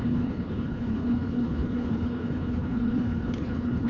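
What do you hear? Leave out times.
Steady mechanical hum and fan noise of restaurant kitchen equipment.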